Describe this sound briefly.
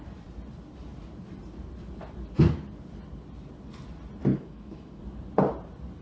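About six separate, irregularly spaced knocks and clunks of household objects being handled.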